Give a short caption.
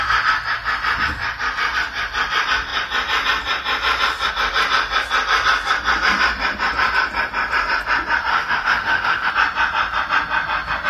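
HO scale model steam locomotive's sound decoder chuffing through its small speaker: a quick, even chuff with a hiss, running steadily.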